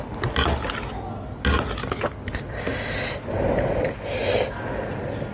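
A person slurps thick buckwheat soup off a metal spoon; the loudest slurp is at the start. Sharp clicks of the spoon against the bowl follow about a half and one and a half seconds in, then softer breathy blowing and sipping.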